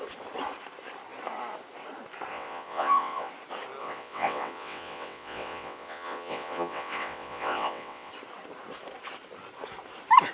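A pack of African wild dogs giving short whining, twittering calls as they mob a warthog at its burrow. The calls come in quick, separate bursts throughout, with a louder, sharper cry near the end.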